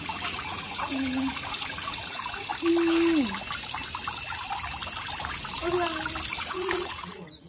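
Small garden-pond fountain pump spraying water that patters and trickles back onto the pond surface, a steady fine splashing that cuts off suddenly near the end. A few short low tones sound faintly behind it.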